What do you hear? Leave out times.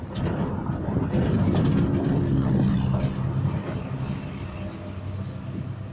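Pickup truck engine running with street traffic around it, heard from the open truck bed while riding.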